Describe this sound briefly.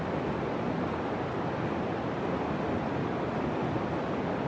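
A fast, shallow mountain river rushing over a rocky bed in a steady whitewater rush.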